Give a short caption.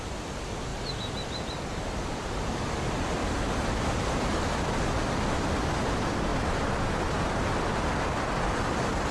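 Forest ambience.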